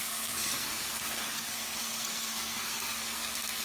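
Browned ground pork sausage sizzling in a wok over a gas burner that has just been turned down, a steady even hiss.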